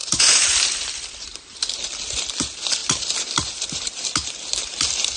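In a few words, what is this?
rustling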